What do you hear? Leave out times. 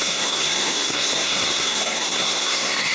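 Old sawmill bandsaw running and cutting lengthwise through a big dry log: a steady hissing rasp of the blade in the wood, with a constant high-pitched whine.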